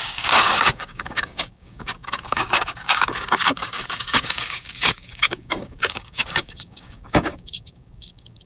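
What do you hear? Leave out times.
Packaging being handled and torn open.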